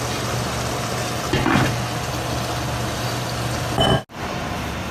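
Chicken adobo simmering with a steady sizzle in a frying pan. About one and a half seconds in there is a clink, and at about four seconds a glass pan lid comes down on the pan with a clank and a brief ring, after which the sound cuts out for a moment.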